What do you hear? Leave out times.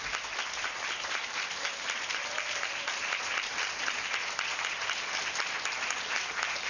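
Audience applauding.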